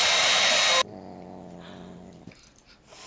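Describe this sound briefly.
Running water from a kitchen tap.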